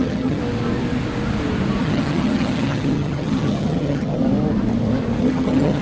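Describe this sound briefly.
Beach ambience: wind rumbling on the microphone over small surf, with a steady engine hum underneath.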